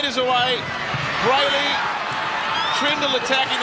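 Rugby league TV broadcast audio: a commentator talking over steady stadium crowd noise as a try is scored.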